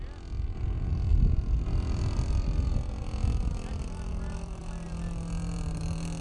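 Two-stroke gas engine (Evolution 33) of a Hangar 9 Super Cub RC plane running in flight overhead, its pitch sliding slowly down as it passes. Wind buffets the microphone underneath.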